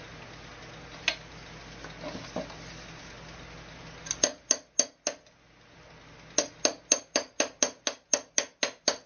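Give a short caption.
Rapid light hammer taps on a metal punch set against a spark plug clamped in a steel bench vise.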